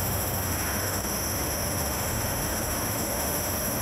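Steady night chorus of crickets and other insects: a faint, high, even trilling with a light pulsing.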